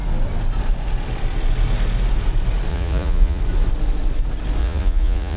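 Force Traveller diesel minibus under way: engine and road noise heard from inside the cabin as a steady, deep rumble.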